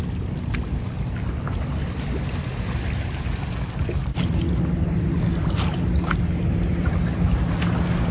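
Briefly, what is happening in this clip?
Kayak on open water: paddle strokes and water splashing and lapping against the hull, with occasional small drips and knocks.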